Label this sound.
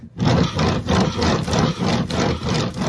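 sifter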